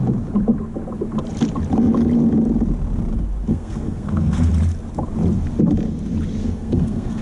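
Water slapping against the hull of a plastic fishing kayak, with wind rumbling on the microphone and scattered light knocks and rattles of gear being handled in the boat.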